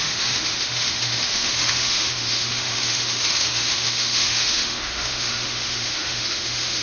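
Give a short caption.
Sectional garage door running down on its opener.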